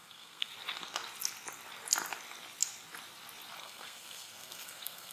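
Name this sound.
deep frying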